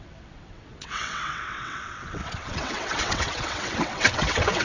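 Sea water sloshing and splashing against rocks, starting suddenly about half a second in and growing fuller and more broken from about halfway.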